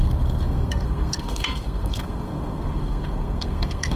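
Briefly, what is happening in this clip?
Tableware handling: a plate and utensils knock now and then.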